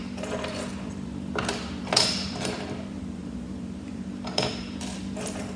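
Plastic Lego bricks clicking and tapping as small pieces are handled and pressed together, a handful of short sharp clicks with the sharpest about two seconds in, over a steady low hum.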